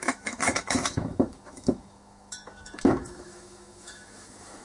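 Small hard objects clicking and clinking on a workbench as they are handled and set down, with one sharp knock about three seconds in that rings briefly.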